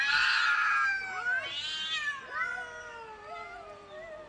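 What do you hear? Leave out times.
Angry domestic cats yowling and caterwauling.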